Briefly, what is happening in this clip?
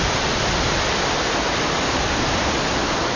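Waterfall on a rainforest creek: a loud, steady rush of falling and splashing water, whose tone changes abruptly several times.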